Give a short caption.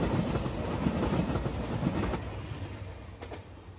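JR Shikoku 2700 series diesel express train passing close by, its engines running and its wheels clattering over the rail joints.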